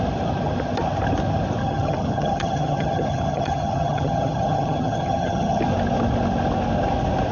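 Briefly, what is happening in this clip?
Floodwater draining in a whirlpool down a street storm drain, a steady low rushing gurgle, with irregular small ticks of raindrops landing on the water.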